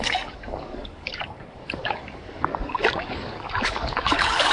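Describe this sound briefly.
Water sloshing and splashing, with scattered small knocks.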